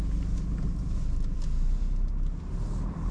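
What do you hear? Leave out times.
Steady low rumble of engine and road noise inside the cabin of a moving 2013 BMW 320d xDrive Touring with a 2.0-litre four-cylinder diesel.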